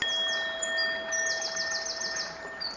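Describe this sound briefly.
Opening sound logo: high bird chirps and twitters.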